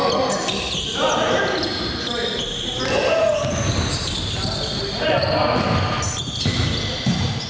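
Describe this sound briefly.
Pickup-style basketball game: the ball bouncing repeatedly on the gym floor, with players' voices calling out in between, echoing in a large gymnasium.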